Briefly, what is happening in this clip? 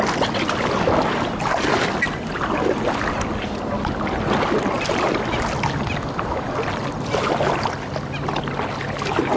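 Kayak paddle strokes.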